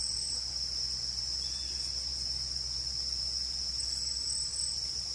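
A steady, high-pitched insect chorus trilling without a break, over a low rumble.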